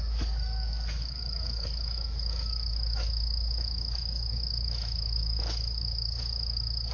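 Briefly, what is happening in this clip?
A steady high-pitched insect chorus drones over a low, steady rumble.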